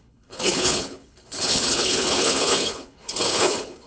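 FTC robot's individually powered drive motors and mecanum wheels whirring in about four bursts, starting and stopping as the robot is driven in short moves across a hard floor; the longest burst lasts about a second and a half.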